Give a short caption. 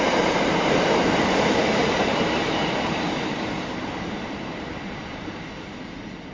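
Iron ore wagons of a long freight train rolling past on the rails: a steady rumble and clatter of wheels.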